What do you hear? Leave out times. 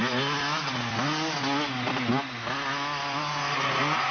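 Dirt bike engine idling steadily.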